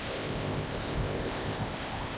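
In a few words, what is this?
ocean surf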